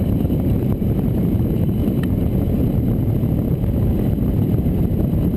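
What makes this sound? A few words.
wind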